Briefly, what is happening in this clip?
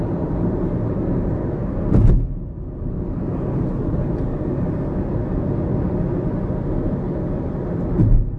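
Road and engine noise inside a moving car, a steady low rumble.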